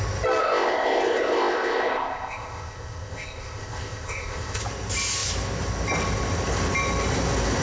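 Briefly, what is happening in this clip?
CSX diesel freight locomotive's multi-note air horn sounding the grade-crossing signal: long, long, short, long.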